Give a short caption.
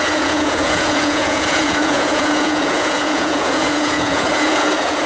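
Amtrak passenger train passing, led by an Amtrak P42 and two CDTX Dash 8 diesel locomotives.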